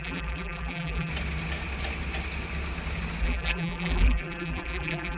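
Engine of a Hydra mobile crane running steadily with a low drone while it holds a concrete bucket, with a few faint clicks over it.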